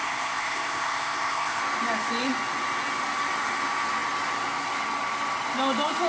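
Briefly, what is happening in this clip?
Handheld hair dryer running steadily on a blow setting, a rushing of air with a steady whine.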